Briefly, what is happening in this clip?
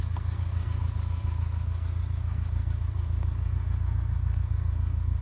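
Subaru Impreza 2.5RS's 2.5-litre flat-four engine idling, a steady low running sound with no change in pace.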